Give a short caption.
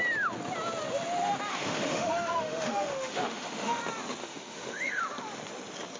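Sleds sliding down a packed snow run with a rough scraping hiss, under high-pitched shouts and squeals.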